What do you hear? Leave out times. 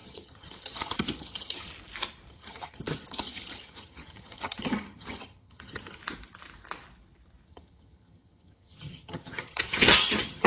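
Hands squeezing and pressing a large lump of glossy slime, giving dense wet crackles and pops as it is worked. The sound comes in three long stretches with short pauses between them.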